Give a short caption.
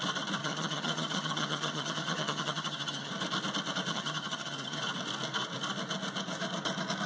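RostockNano delta 3D printer printing at 300 mm/s, its stepper motors whirring and buzzing in fast, constantly changing bursts as the effector darts about, with the hotend cooling fan running underneath.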